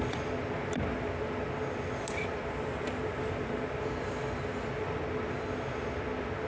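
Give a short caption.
Several sharp plastic clicks and knocks as an electric-car charging plug is pushed into a charging-point socket and seated.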